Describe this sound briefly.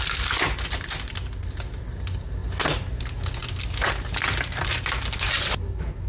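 Paper and stationery handled close to the microphone: bursts of crinkling and tearing, over a steady low hum.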